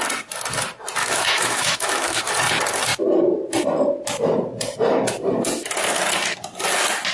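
Small magnetic balls clicking and clattering as hands press, snap and roll them together: a dense run of sharp clicks with a few short pauses.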